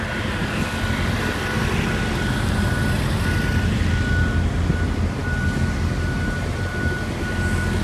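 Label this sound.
paving machinery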